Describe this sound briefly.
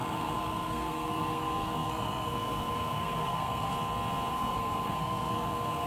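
Boeing 737 jet engines heard from inside the passenger cabin during the climb after takeoff: a loud, steady drone with a steady whine on top.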